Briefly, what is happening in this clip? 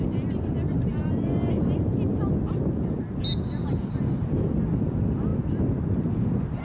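Wind rumbling on the microphone, with distant shouting voices from players and spectators on the field.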